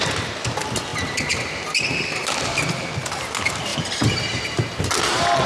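Badminton rally: sharp pops of rackets striking the shuttlecock, about one a second, with short high squeaks of court shoes on the court mat.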